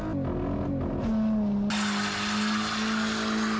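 Car engine revving up and then held steady at high revs, with a loud hissing noise joining about one and a half seconds in.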